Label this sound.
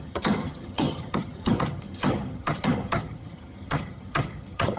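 hammering on wood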